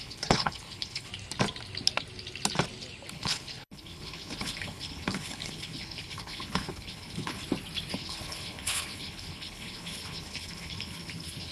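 A spoon clicks against a steel bowl and wet egg batter squelches as drumsticks are turned in it. About three and a half seconds in, a steady sizzle with small crackles takes over: chicken drumsticks deep-frying in a wok of oil.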